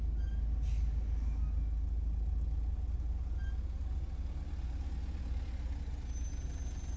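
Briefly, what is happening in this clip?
Steady low rumble of heavy trucks and cars idling and creeping in slow, stop-and-go traffic, heard from inside a car, with a few brief sharp sounds scattered through.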